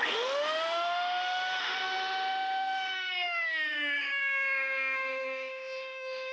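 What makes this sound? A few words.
router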